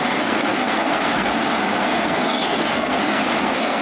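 Creek water running steadily over rocks and small ledges, a constant rushing flow.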